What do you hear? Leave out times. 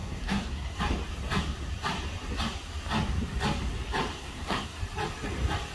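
Taff Vale Railway Class 02 0-6-2T steam tank engine working slowly past with its coaches.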